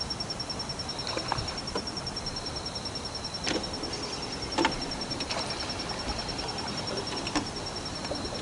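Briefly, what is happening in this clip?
Steady, fast-pulsing high insect trill, with a few scattered knocks and clicks.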